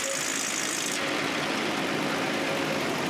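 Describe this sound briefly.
A 1998 Nissan Frontier pickup's engine running steadily after being jump-started from a portable booster pack.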